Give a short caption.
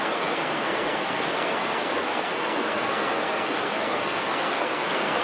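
Steady rushing of running water, an even noise with no breaks.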